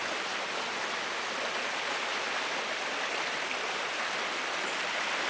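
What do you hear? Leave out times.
A creek in flood, its fast water rushing steadily with an even, unbroken hiss.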